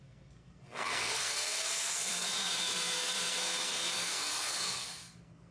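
Corded Makita electric saw in a micro mill cutting square through an 8x8 timber beam. It starts about half a second in, runs steadily with a whine for about four seconds, then winds down.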